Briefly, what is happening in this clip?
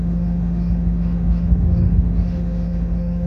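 Iveco Daily tow truck's engine running with its hydraulic pump driving the tilt-and-slide flatbed as it slides back and tilts down.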